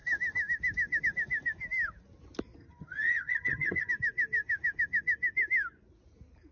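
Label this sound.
whistle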